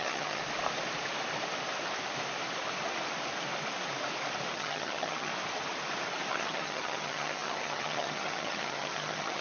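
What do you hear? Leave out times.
Shallow mountain stream running over rocks and a small cascade: a steady rush of water.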